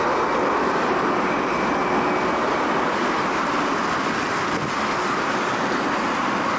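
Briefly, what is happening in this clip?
Garuda Indonesia Airbus A330 jet engines running on a wet runway: a loud, steady roar with a faint whine drifting in pitch now and then.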